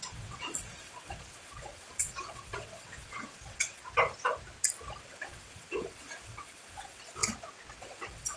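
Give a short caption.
Close-up chewing of chicken.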